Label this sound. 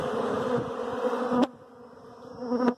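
honeybees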